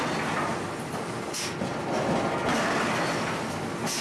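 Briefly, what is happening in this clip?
Steady loud machinery noise of a forging shop.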